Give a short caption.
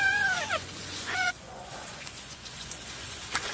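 An animal calling.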